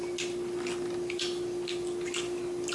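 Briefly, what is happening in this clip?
Close-miked mealtime eating sounds: chewing and mouth clicks as two people eat bulgogi and lettuce wraps, with spoons and chopsticks tapping on bowls and a metal pan.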